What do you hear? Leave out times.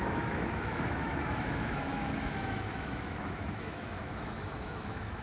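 Outdoor traffic noise.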